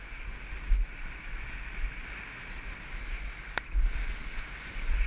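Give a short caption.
Wind buffeting an action camera's microphone and mountain-bike tyres rolling over a dirt trail during a fast downhill descent.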